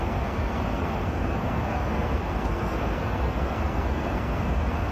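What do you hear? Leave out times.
Steady airliner cabin noise in flight, the engines and rushing air heard from inside the cabin, heaviest in the deep low end.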